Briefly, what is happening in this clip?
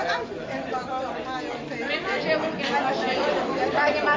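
Crowd chatter: many people talking at once at tables in a large hall, a steady din of overlapping conversation with no one voice standing out.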